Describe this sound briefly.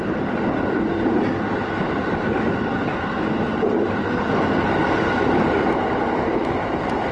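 Running noise inside a Keiyo Line E233-series electric train at speed: a steady rumble of wheels on rails, with steady high whining tones from the traction motors.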